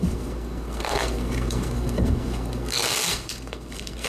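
A small tarot deck shuffled by hand, in short bursts of card-on-card rustle about a second in and more strongly about three seconds in.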